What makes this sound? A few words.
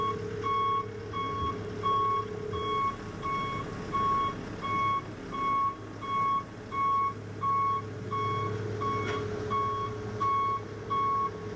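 telehandler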